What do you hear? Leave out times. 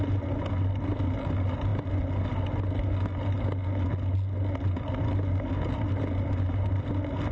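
Steady low drone of a bicycle riding along asphalt, with tyre rumble, frame vibration and wind picked up by a GoPro Hero 2 clamped to the seat post inside its sealed housing. The drone holds even throughout, with no passing traffic standing out.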